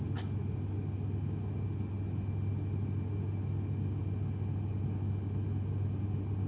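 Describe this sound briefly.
Cabin noise of an ATR 72-500 in flight, heard from a window seat beside the engine.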